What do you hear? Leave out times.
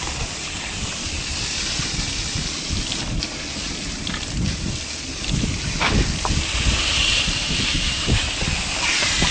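Garden hose spray nozzle jetting water against the dirty outdoor coil and cabinet of a heat pump: a steady hiss and splatter whose tone shifts as the stream moves over the coil.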